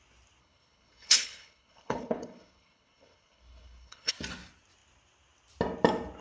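Glass serving bowls and a metal spoon clinking and knocking as the bowls are moved and set down on a table: a handful of separate clinks, the sharpest about a second in and a small cluster near the end.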